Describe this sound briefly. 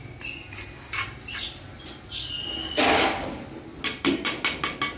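Bricklaying: clay bricks knocking and clinking as they are handled and set, and a steel trowel tapping them down.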